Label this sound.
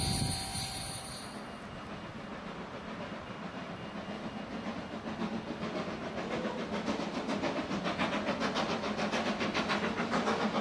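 steam locomotive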